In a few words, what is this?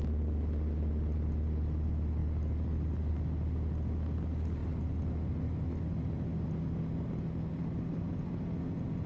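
bus engine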